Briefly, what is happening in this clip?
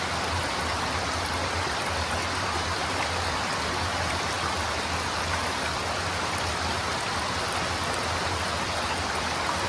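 Shallow rocky creek rippling over flat stone ledges and a low cascade: a steady, even babble of running water.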